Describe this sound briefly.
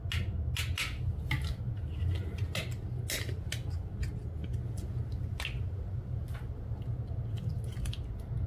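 Slime and its add-ins being handled in close-up.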